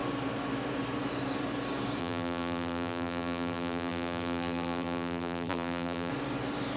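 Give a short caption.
TIG welding arc, set at about 200 amps, welding a nut onto a broken bolt stub in a cast-iron exhaust manifold.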